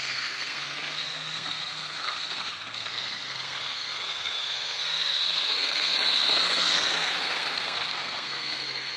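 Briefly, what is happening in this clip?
Model train running round a layout.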